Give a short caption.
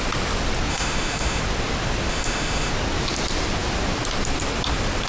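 Scattered, irregular clicks of a computer mouse and keyboard.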